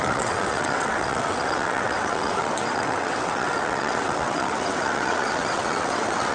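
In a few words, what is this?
bird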